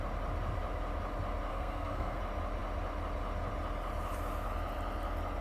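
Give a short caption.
Two French diesel freight locomotives, a BB 75000 and a BB 67400, idling together: a steady low engine drone.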